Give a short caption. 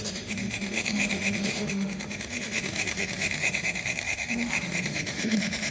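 Chak-purs rasping: a metal rod rubbed along the ridged shafts of the metal sand funnels, making them vibrate so that coloured sand trickles out onto a sand mandala. A few short separate strokes come first.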